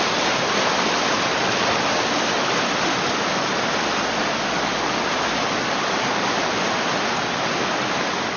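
Fast-flowing shallow creek running over rocks: a steady rush of water that stops abruptly just before the end.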